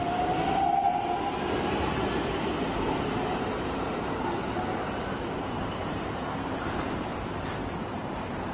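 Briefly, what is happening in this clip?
Keikyu 1000 series stainless-steel electric train pulling out of the station, with running noise throughout.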